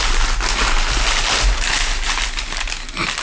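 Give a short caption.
Paper wrapping and tissue paper rustling and crinkling as a paper-wrapped item is pulled out of a packed box.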